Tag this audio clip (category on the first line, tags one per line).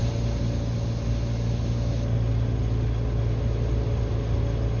Sound effects > Other mechanisms, engines, machines
air
car
fill
loop
Phone-recording
tire
up